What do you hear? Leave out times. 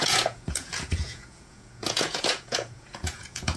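Irregular rustling and crinkling of small plastic packets, with light clicks and taps as diamond painting tools are picked up off a tabletop and packed away.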